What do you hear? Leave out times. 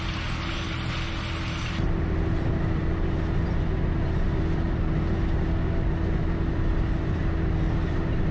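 JCB Fastrac tractor engine running steadily under load while pulling a set of harrows.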